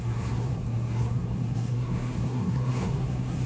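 Steady road and engine noise heard inside the cabin of a moving car, with a low, even hum underneath.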